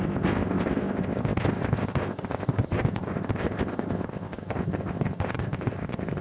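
Loud wind buffeting the microphone of a phone held out on a moving vehicle, over a steady low rumble of travel along the road.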